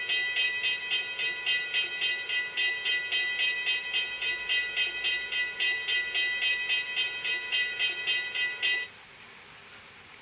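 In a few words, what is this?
crossing bell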